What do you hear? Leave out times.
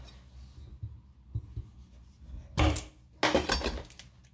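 A garlic clove being peeled by hand, its papery skin crackling and tearing in short bursts.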